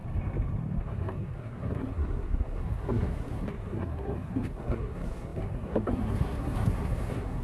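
Small open wooden fishing boat under way through choppy sea: wind buffeting the microphone over the steady rush of water along the hull.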